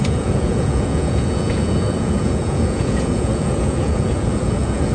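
Steady low rumble inside the cabin of a parked Boeing 717 airliner, its systems still running, with no voices over it.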